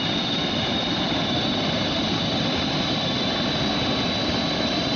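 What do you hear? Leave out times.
Antonov An-22 Antei's Kuznetsov NK-12 turboprop engines running during engine start, turning their contra-rotating propellers. A loud, steady roar with a high turbine whine that slowly rises in pitch.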